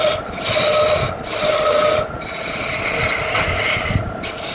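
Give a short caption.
Wood lathe running with a steady hum while a turning tool scrapes and cuts the spinning wood in short, uneven strokes.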